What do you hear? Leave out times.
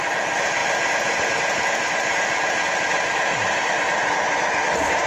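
LBSC Vera live steam model locomotive hissing steam steadily, growing slightly louder.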